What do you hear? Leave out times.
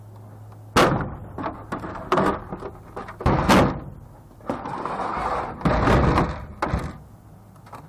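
Plastic back housing of a CRT computer monitor being knocked loose and pulled off.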